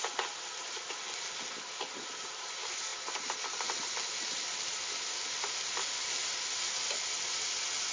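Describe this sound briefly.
Carrot strips sizzling in seasoning sauce in a hot frying pan, the sizzle growing slowly louder, with a few sharp clicks as tongs turn the carrots against the pan.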